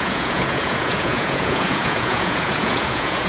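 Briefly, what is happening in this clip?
Shallow, rocky creek running over stones, a steady rush of water.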